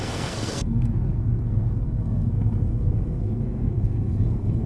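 Outdoor street noise, a broad hiss, cuts off suddenly about a second in, giving way to the steady low rumble of a Hyundai Elantra heard from inside its cabin while it drives.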